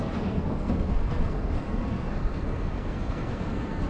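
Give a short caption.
Screw-type oil expeller pressing mustard seed, running as a steady dense mechanical rumble with fast rattling clicks, as seed cake is forced out around the turning shaft.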